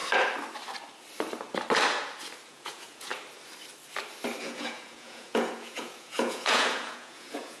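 Irregular knocks, clatters and rubbing as MDF discs, a plastic bucket lid and a PVC pipe are handled, set down on a metal saw table and fitted together; the loudest knocks come about two seconds in and near seven seconds.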